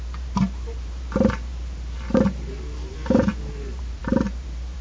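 Elephant seal calling: five short calls, about one a second, over a steady low hum.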